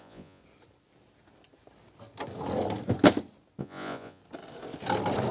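Pull-out freezer drawer of a fridge-freezer being slid open and shut, with a sharp knock about halfway through and sliding noise again near the end.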